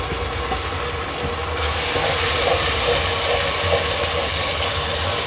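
Ginger, garlic and green chili paste sizzling in hot olive oil with browned onions, the sizzle growing louder about one and a half seconds in as it is stirred with a wooden spoon.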